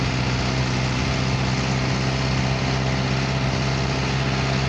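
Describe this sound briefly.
Engine of the vehicle carrying the camera running at an even pace while driving, a steady low engine note over constant road and wind noise.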